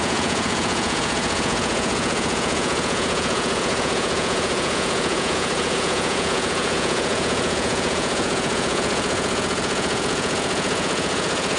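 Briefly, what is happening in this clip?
Multi-head computerized embroidery machines stitching, a steady fast mechanical clatter of the needle heads.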